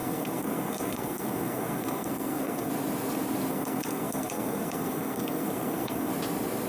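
Soldering iron reflowing the loose pins of a GPS unit's USB port through solder paste: faint, scattered little ticks and crackles, several close together around the middle, over a faint steady hum.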